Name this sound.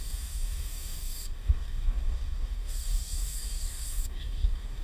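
spray can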